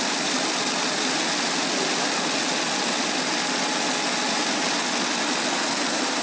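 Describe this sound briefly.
RA-16-4 high-speed braiding machine running, its bobbin carriers whirling around the track plate with a dense, steady mechanical noise.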